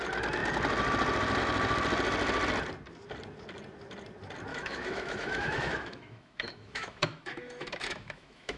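Electric sewing machine stitching a short seam: running fast for about three seconds, then slower and quieter, picking up speed again before stopping about five and a half seconds in. A few sharp clicks follow as the fabric is handled.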